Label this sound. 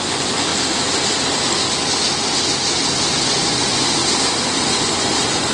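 thresher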